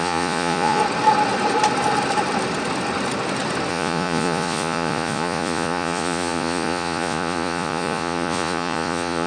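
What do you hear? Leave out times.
Cessna 172's piston engine and propeller droning steadily, heard inside the cabin on a landing approach.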